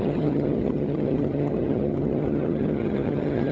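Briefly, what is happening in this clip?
Wind rushing over the microphone of a camera on a selfie stick during a paraglider flight.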